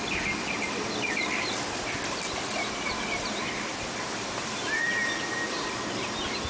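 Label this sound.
birds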